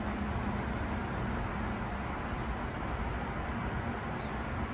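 Steady road traffic noise from the streets and highway below, an even rush of passing cars with a steady low hum underneath.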